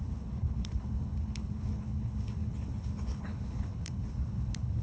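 Small sharp clicks and light handling as a watch band's quick-release spring-bar pins are fitted into the lugs of an LG G Watch Style smartwatch: four distinct clicks over a steady low hum.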